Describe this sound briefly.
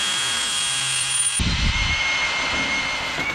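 DeWalt 20-volt cordless drill boring holes through a steel bracket plate. It runs in several long stretches with brief stops, and its whine rises and falls in pitch.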